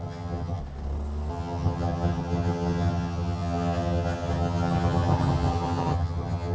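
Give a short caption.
Onboard sound of a 125cc go-kart engine during a race.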